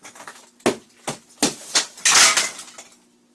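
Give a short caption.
Ceramic wall tile being broken off a shower wall by hand blows: sharp strikes with pieces cracking away and crashing and clattering down, coming in three bursts. The tile gives way easily because water got behind it and rotted the backing.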